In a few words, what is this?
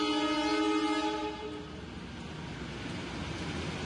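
train horn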